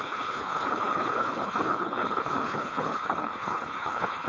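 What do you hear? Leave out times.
Boat running fast over open sea: a steady rush of wind on the housed action camera's microphone and the motor's drone, with the hull slapping irregularly on the waves and spray from the bow wave.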